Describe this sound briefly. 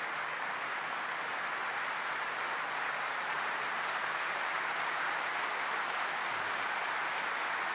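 Large audience applauding, steady and unbroken.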